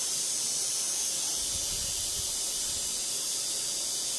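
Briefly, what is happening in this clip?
A steady high hiss.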